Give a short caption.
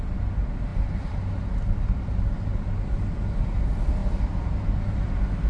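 Steady low rumble of a car cruising on a highway: tyre and road noise heard from inside the cabin.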